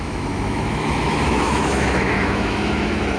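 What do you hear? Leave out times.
Road traffic at a city intersection: car engines running and vehicles passing one after another with tyre noise, the hum swelling and fading as each goes by.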